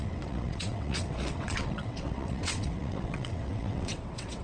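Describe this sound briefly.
Cooked crab being eaten by hand: scattered sharp clicks and cracks of shell being broken and picked apart, with chewing and sucking of the meat.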